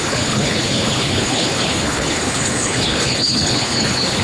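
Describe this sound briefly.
Forest ambience: birds chirping and trilling on and off, a steady high-pitched insect drone throughout, and a steady low rush that fits the stream beside the garden.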